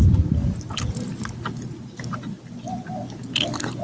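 Small dog chewing and mouthing pieces of hot dog, with faint small clicks from its mouth. A low rumble is loudest in the first second, then fades.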